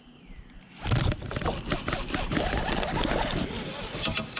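A small hooked bass splashing and thrashing at the surface beside a kayak as it is reeled in on a baitcasting reel. The noise starts suddenly about a second in and keeps up with many sharp splashes and clicks, a few louder ones near the end.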